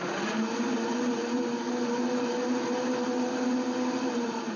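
Countertop blender running at a steady speed, blending a mango and spinach smoothie; the motor stops just before the end.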